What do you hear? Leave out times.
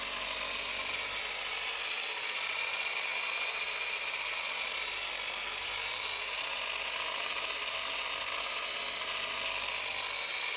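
Dual-action orbital polisher with a foam pad running steadily against a car's painted bonnet, machine-polishing scratch remover into the paint to take out swirl marks. Its pitch wavers slightly as the pad is worked across the panel.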